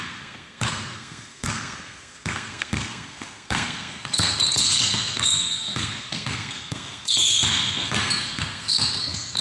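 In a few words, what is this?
basketball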